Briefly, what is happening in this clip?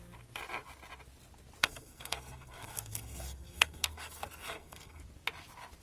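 Paracord strands rubbing and sliding against each other and the fingers as a cobra weave knot is worked tight, with scattered small clicks and scratches.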